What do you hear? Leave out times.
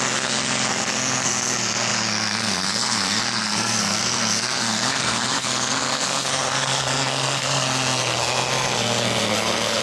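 Turbocharged single-turbo production diesel engine of a 3.6-tonne Super Sport pulling tractor under full load hauling the brake sled.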